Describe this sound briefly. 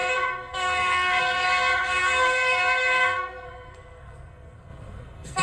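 Diesel locomotive horn of an approaching train, likely its GEU-40 locomotive.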